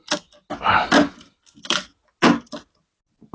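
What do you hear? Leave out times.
Duct-taped plastic pipe being twisted and worked into a snug fit, giving a string of about eight short crackles and clicks of tape and plastic.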